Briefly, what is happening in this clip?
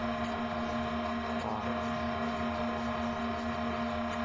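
Electric motors of a radio-controlled model tug running steadily in a bathtub: a constant whine of several steady tones over a hiss.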